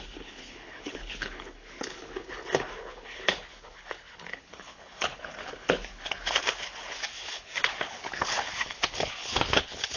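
A white cardboard model-kit box being handled: the lid comes off and paper instruction sheets rustle as they are lifted out, with scattered taps and knocks of the cardboard throughout.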